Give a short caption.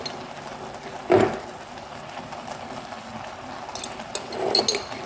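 Knocks and clinks of a glass sauce jar being shaken and tapped against a pot as spaghetti sauce is poured onto spaghetti.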